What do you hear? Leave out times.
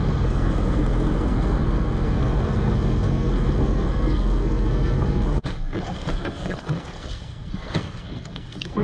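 Sea-Doo jet ski engine running steadily under way, with the rush of water.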